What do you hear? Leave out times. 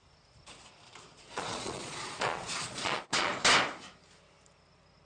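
Hand work on wood: bursts of knocks, scraping and rasping sawing-like strokes.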